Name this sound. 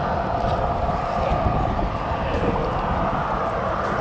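wind noise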